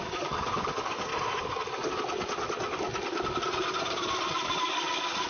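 Electric food processor with a shredding attachment running steadily under load as it grates potatoes, its motor giving a continuous whine with the rasp of the shredding disc.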